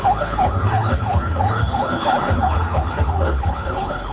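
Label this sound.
siren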